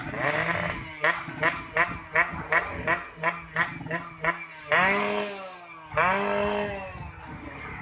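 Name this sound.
motorcycle engine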